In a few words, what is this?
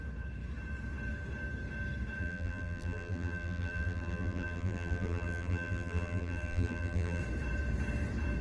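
freight train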